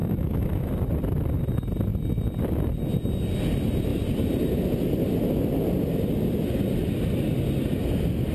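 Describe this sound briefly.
Wind rushing over a helmet camera's microphone during parachute canopy flight: a loud, steady low rumble.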